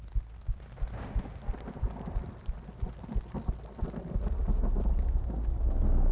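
Thunder rumbling over falling rain: the rumble builds from about four seconds in to a loud, deep roll near the end, under a regular low pulsing beat.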